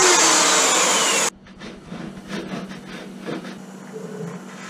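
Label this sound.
router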